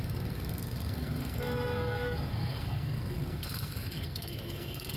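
Busy street traffic with a constant low rumble of engines, and a vehicle horn honking for under a second near the middle. A fainter second horn-like tone sounds later.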